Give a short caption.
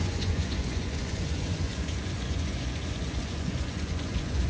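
Hail mixed with rain pelting a concrete walk and lawn: a steady, even hiss of falling pellets.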